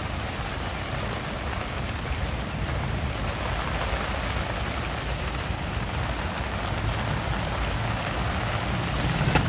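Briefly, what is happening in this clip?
Steady rain hiss with a low rumble on the microphone and occasional faint steps and rustles as the camera is carried through wet grass.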